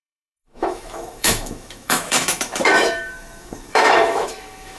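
Metal cookware clattering on a gas stove: a string of knocks and clanks with brief ringing, the loudest about four seconds in as a non-stick frying pan is set down on the burner grate.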